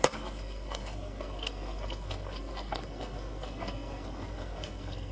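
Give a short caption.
Close-up eating sounds: chewing and biting mouthfuls of rice and breaded chicken, with a metal spoon scraping and clinking against a steel plate.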